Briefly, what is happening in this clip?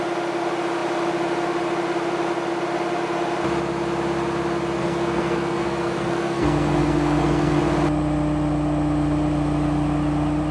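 Marsh Master MM-2 amphibious tracked vehicle's engine running steadily with a strong hydraulic whine as its boom-mounted anchor installer drives a utility anchor into the ground.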